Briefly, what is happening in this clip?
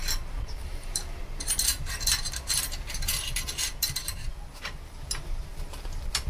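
Steel crankshaft parts and press blocks clicking and clinking against the bed of a hydraulic press as they are positioned by hand, over a steady low hum.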